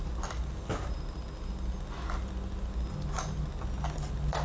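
Light ticks and taps of a sealed toy set's packaging being handled and turned in the hands, with one sharper click a little before the end.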